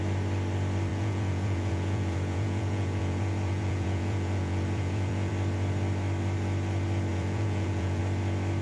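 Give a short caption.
Steady electric hum from an electric fan's motor running: an even low drone with fainter steady tones above it, unchanging throughout.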